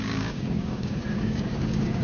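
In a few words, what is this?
truck engine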